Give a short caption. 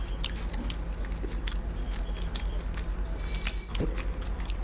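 Two people chewing and biting into egg rolls close to the microphone: an unbroken run of irregular mouth clicks and smacks.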